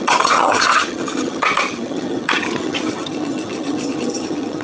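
A spoon stirring and scraping dry ground spices around a small plastic dish, loudest in the first second, followed by a few sharp taps of the spoon against the dish. A faint steady low hum continues underneath.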